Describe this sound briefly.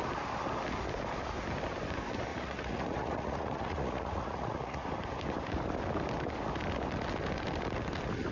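Steady low rumble of road and wind noise from a truck driving at highway speed.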